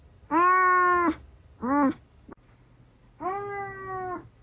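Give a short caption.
A cat meowing over and over.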